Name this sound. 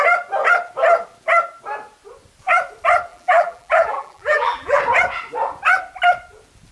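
dog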